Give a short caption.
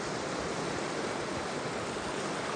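Surf washing in over a black lava-rock shoreline: a steady wash of water.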